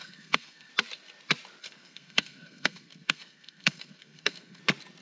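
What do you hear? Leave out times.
A hatchet head pounding a wooden stake into the ground.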